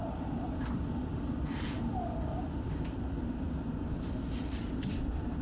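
A Meitetsu electric train standing at a station, its onboard equipment giving a steady low hum. A short hiss comes about two seconds in, and a few sharp clicks near the end.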